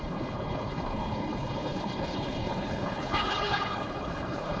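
Metro train arriving at an underground platform: a steady rumble through the station, with one short horn toot about three and a half seconds in.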